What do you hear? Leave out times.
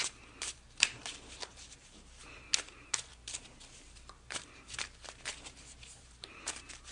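Small oracle cards being shuffled by hand: a faint, irregular run of short card clicks and slides.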